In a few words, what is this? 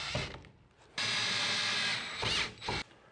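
cordless drill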